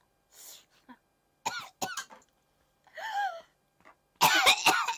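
A woman coughing and clearing her throat in short separate fits, with the loudest and longest fit near the end, as she fakes a bone stuck in her throat.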